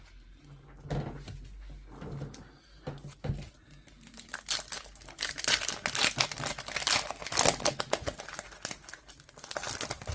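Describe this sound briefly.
Foil wrapper of a Topps Star Wars trading card pack being torn open and crinkled by hand.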